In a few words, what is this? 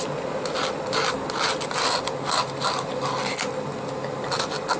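paint marker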